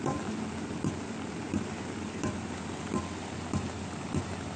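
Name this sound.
spade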